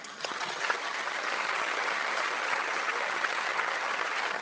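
Audience applauding: many hands clapping at once, building up over the first second, holding steady, then easing off near the end.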